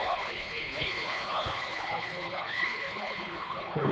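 Indistinct voices talking, over a faint steady high whine from radio-controlled stock cars running on the track, rising briefly near the end.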